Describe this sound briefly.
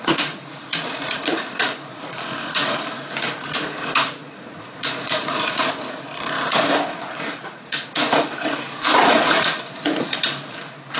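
Two Metal Fight Beyblades, Basalt Horogium 145WD and Killer Beafowl UW145EWD, launched into a clear plastic stadium.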